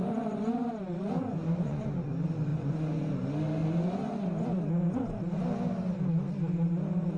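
Racing quadcopter's Cobra 2206 2100 KV brushless motors spinning HQProp 5x4.5 bullnose props, heard from the onboard GoPro: a loud buzzing whine whose pitch keeps rising and falling as the throttle is worked through turns.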